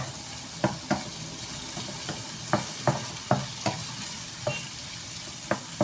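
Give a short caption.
Stir-fry of shrimp, sausage and vegetables sizzling steadily in a non-stick frying pan.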